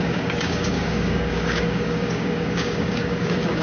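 Steady low mechanical hum with a faint held tone, and a few soft scattered ticks as a stack of paper banknotes is handled.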